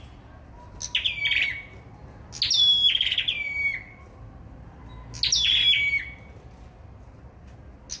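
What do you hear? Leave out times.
Caged sâu đầu đỏ songbirds singing against each other in duel.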